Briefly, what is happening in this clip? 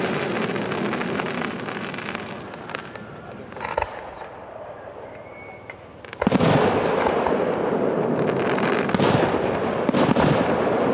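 Aerial firework shells bursting in a dense barrage of bangs and crackle.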